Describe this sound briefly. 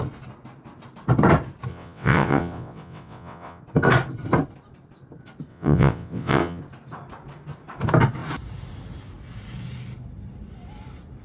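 Cut pallet-wood boards knocking and clattering against each other and a wooden workbench as they are handled and set down.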